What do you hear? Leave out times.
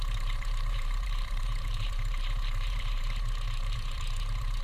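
Light aircraft's piston engine and propeller running steadily on the ground, with no change in power.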